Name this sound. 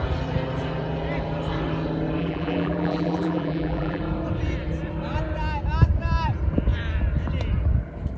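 engine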